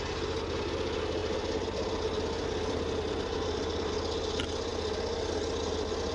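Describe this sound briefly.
Lucas Mill 618 swing-blade sawmill running on its V-twin engine, its circular blade sawing along a log of beetle-killed lodgepole pine.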